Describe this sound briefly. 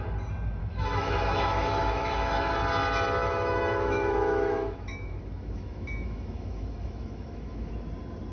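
Norfolk Southern diesel locomotives' air horn sounding for a road grade crossing: a short blast.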